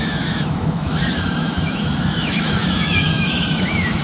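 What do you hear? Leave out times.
Eachine E013 Plus micro quadcopter's brushed 8520 motors and propellers whining, the pitch wavering up and down as the throttle is worked to hold it steady in a hover.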